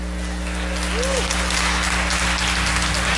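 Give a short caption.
Congregation applauding faintly.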